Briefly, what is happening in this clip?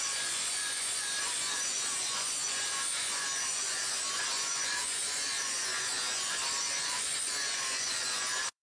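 A motor-driven grinding wheel grinding the steel billhook blade: a loud, continuous abrasive grind, broken by two brief cuts.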